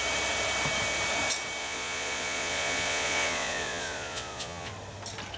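A blower motor running with a steady whine and rush of air, switched off about three seconds in, its whine falling in pitch as it spins down, with a few light clicks near the end.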